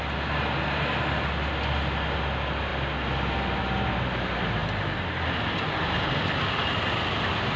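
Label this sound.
jeepney engine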